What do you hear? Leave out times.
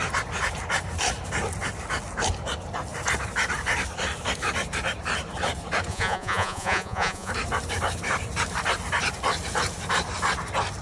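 Rottweilers panting fast as they nose and push bowling balls over the grass, with a few sharp knocks.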